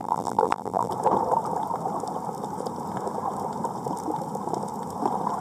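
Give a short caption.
Underwater coral-reef ambience picked up through a camera housing: a dense, steady crackle of fine clicks, of the kind that snapping shrimp make on reefs.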